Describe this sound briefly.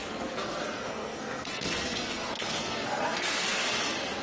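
Kendo fencers' long, drawn-out kiai shouts, broken by sharp knocks from bamboo shinai strikes and stamping feet on the wooden floor.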